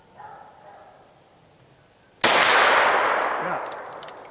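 One shot from a Glock 20 10mm Auto pistol firing a 155-grain handload. The sharp report comes about halfway through and rings out, fading over about two seconds.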